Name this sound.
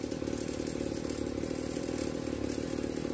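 scooter engine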